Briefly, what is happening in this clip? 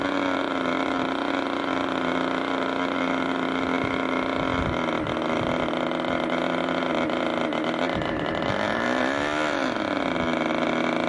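Meteor 60 MkII two-stroke glow engine turning an 11x7 propeller on a test stand: it catches as the electric starter is applied and runs on steadily. Its revs climb and fall back several times.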